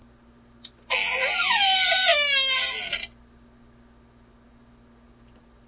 MyFreeSqueakyDoor NathanTarantla
My recording of a creaky door in my house before I put some oil on the hinge I've used in my audiobooks and productions. Enjoy!
squeaking, door, creak, squeaky, squeak, creaking, hinge, creaky, hinges, wood